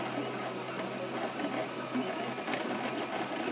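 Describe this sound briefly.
3D printer running: its stepper motors whirring in a busy, shifting pattern as the print head moves, over a steady low hum.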